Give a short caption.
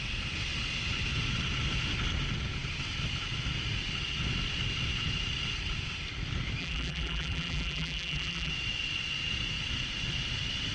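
Triumph Tiger 900 motorcycle being ridden at a steady pace: its three-cylinder engine runs under a continuous low rush of wind and road noise.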